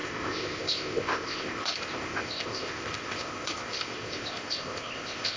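Small birds chirping over and over in the background, with two sharp clinks of metal cutlery on a plate, about two and four seconds in.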